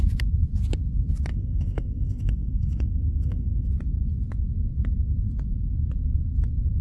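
Footsteps on dry, crusted sand, about two a second, growing fainter as the walker moves away, over a steady low rumble of wind on the microphone.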